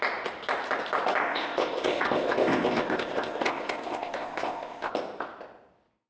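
A small group of people clapping, many separate sharp claps in quick succession, fading out about five and a half seconds in.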